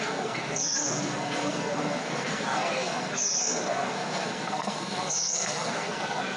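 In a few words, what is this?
animal call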